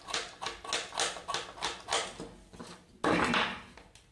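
Small knife blade scraping the enamel insulation off the end of a copper coil wire in quick repeated strokes, about three or four a second, with one longer, louder scrape about two and a half seconds in.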